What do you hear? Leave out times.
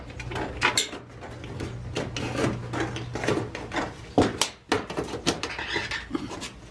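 Hand metal shears cutting through the trailer's thin sheet-metal siding: an irregular run of sharp snips and clicks as the blades close, with the loose offcut clattering.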